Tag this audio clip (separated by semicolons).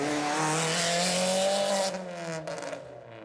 gear; racing; automobile; moving; fast; vehicle; race; engine; driving; race-car; vroom; car; accelerating; speeding; motor; revving; drive; screeching; tires